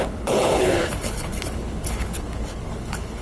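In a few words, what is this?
handling noise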